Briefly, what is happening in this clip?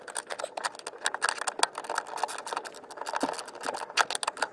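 Hand tools working on the two 10 mm bolts that secure a clutch master cylinder: a ratchet clicking in quick runs, mixed with metallic rattles and scrapes of the socket and bolts.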